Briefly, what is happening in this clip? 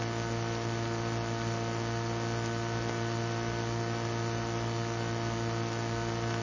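Steady electrical mains hum, one low tone with a stack of even overtones, unchanging throughout.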